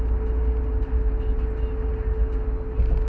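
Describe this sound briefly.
Car driving at highway speed, heard from inside the cabin: a steady low rumble of road and engine noise with a constant hum running through it.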